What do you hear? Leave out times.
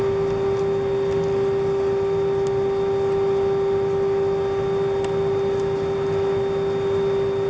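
Jet airliner engines at low taxi power, heard inside the cabin as a steady hum with one constant tone over a low rumble.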